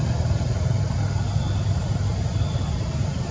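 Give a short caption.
Steady low hum of an idling engine, running evenly throughout.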